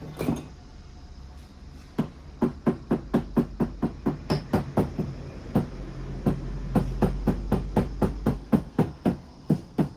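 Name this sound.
hammer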